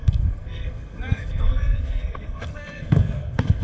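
A football kicked hard a little after three seconds in, with a few lighter thuds of balls struck or landing around it.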